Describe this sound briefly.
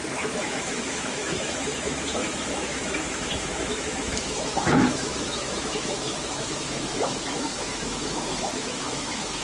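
Coarse air bubbles from the tank's aeration bubbling and churning the water surface steadily.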